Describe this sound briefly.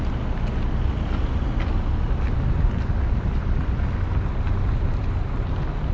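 NSB BM70 electric multiple unit alongside at close range, a steady low rumble from the train with a few short clicks from its wheels and running gear.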